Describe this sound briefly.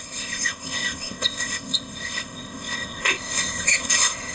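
Peregrine falcon chicks giving thin, high begging calls in bouts of rapid short notes while being fed, broken by sharp clicks that are the loudest sounds, over a low steady hum.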